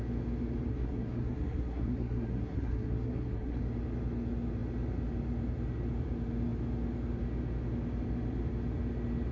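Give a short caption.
Ship's diesel engines and machinery running steadily: a constant low rumble with a steady hum tone over it.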